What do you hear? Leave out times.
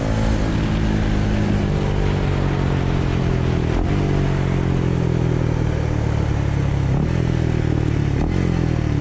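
Husqvarna Vitpilen 401's single-cylinder four-stroke engine on the move, its pitch climbing through each gear and dropping back at every shift.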